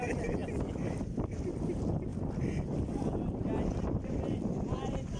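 Steady, heavy wind noise on the microphone, with people's voices talking and calling indistinctly over it.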